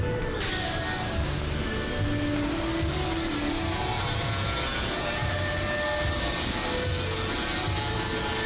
旗津區旗下里, Kaoshiung - in front of the temple plaza
Sitting in front of the temple plaza, Very hot weather, Traffic Sound
Kaohsiung City, Taiwan, 14 May 2014